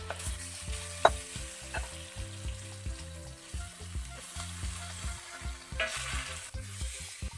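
Marinated chicken pieces sizzling in a stainless steel pot while a wooden spoon stirs them, with small scraping clicks and one sharp knock about a second in.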